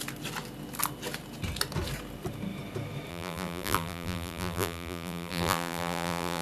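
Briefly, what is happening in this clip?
Fluffy slime made from glue, borax and shaving foam crackling and popping as hands stretch, squeeze and press it: a scatter of sharp, sticky little crackles.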